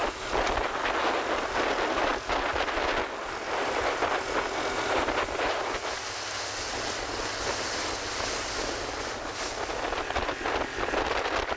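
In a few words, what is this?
wind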